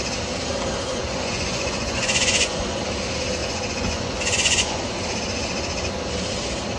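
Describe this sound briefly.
Night insect chorus: a steady background of calling insects.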